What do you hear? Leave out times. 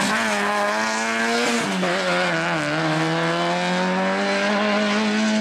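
Rally car engines revving hard, the pitch climbing and dropping again and again through gear changes and lifts, with tyre squeal as the cars slide through the turns.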